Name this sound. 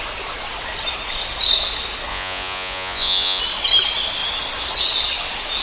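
bird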